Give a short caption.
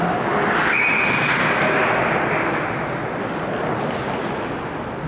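Ice hockey arena.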